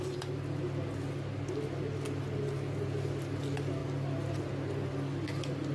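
A hand squelching yogurt-coated eggplant slices and spices together in a glass bowl, with a few light clicks, over a steady low hum.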